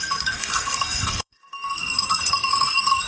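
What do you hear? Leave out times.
Many livestock bells on a moving flock of sheep and goats clanging together without a break.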